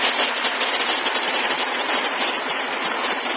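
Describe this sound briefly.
Multi-head Tajima embroidery machine stitching, a fast, even mechanical rattle of the needle heads running steadily.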